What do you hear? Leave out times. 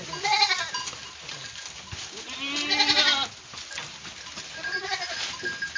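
Goats bleating again and again.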